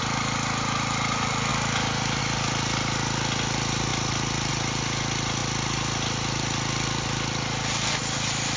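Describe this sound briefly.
Iwata SUE-222P engine-driven air compressor running steadily, its small gasoline engine and piston pump going together.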